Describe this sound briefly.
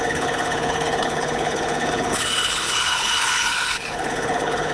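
Benchtop band saw running steadily while its blade cuts through a double layer of KYDEX thermoplastic. The rasping cutting noise comes and goes in stretches as the piece is fed into the blade and turned.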